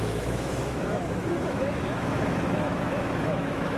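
Heavy diesel engine of farm machinery running steadily at an even speed.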